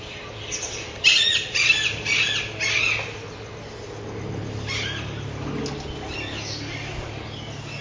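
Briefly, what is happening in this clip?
Bird squawks.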